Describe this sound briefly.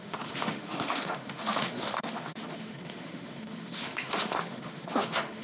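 Courtroom room tone: a steady low hum with scattered soft clicks and rustles, like papers and exhibits being handled near a microphone.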